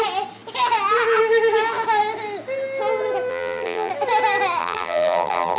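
Toddler laughing in repeated high-pitched bursts, with one longer drawn-out note about two and a half seconds in; the laughter stops near the end.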